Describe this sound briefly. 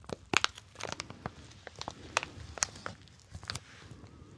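Card-and-plastic retail blister pack crinkled and flexed between the fingers close to the microphone: dense, irregular sharp crackles in clusters with short lulls.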